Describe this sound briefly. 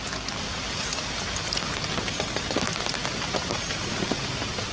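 Drops of water falling on wet leaves: irregular light ticks over a soft hiss, a few drops louder than the rest.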